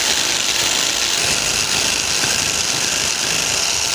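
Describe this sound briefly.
Biax electric power scraper running steadily, its blade chattering in rapid strokes across the cast-iron dovetail of the cross slide. This is step scraping: repeated passes to marked lines to take down the high end of the slide.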